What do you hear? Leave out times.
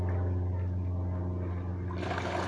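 Pool water splashing.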